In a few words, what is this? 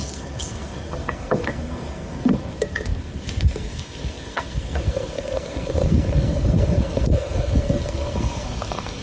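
water pouring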